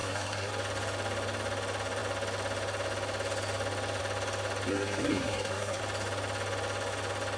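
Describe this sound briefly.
Steady whirr and fast clatter of a running film projector, with a constant hum under it; a few short louder blips break in now and then.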